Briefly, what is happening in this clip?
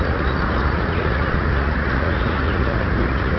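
Steady open-air ambience with wind buffeting the microphone as a low rumble. Through most of it runs a faint, high, rapidly repeating tick or chirp.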